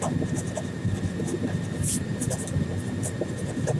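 Felt-tip marker writing on paper: faint, short scratching strokes, one a little louder about two seconds in.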